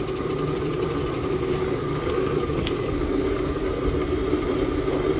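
A steady hum with a faint high whine, and one faint click about three seconds in.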